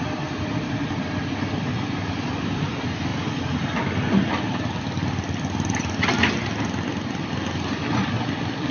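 Komatsu hydraulic excavator's diesel engine running steadily as it digs sediment out of an irrigation canal, with two brief sharp knocks a little after the middle.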